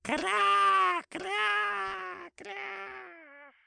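A drawn-out cry of 'Kraaa!' standing for a big bird's call, heard three times in a row, each fainter than the one before, like an echo.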